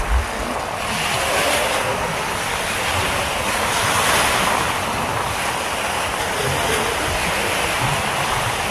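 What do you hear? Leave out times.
Small waves breaking and washing up on a sandy beach in a steady, gently surging wash, with wind buffeting the microphone.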